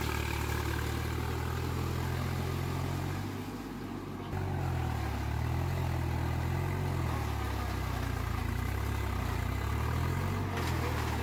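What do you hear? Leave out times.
Swaraj 735 FE tractor's three-cylinder diesel engine running under load as it drives its cage wheels through flooded paddy mud, puddling the field.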